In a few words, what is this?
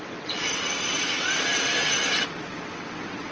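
cordless drill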